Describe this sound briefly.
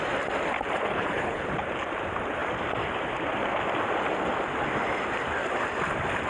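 Steady rushing of sea surf against the rocks and wind on the microphone, with a few faint clicks.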